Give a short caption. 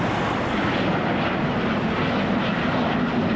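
Jet engine noise of a twin-engine airliner climbing away after takeoff: a loud, steady rush.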